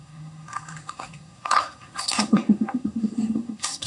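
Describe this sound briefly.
Scissors cutting through metallized card in a run of short, irregular snips.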